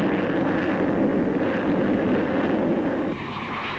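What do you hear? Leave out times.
Supermarine Swift jet fighters taking off at full power, their Rolls-Royce Avon turbojets making a loud, steady rushing jet noise.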